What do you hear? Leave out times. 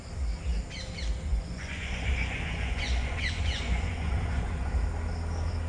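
Birds calling in short high chirps from the trees.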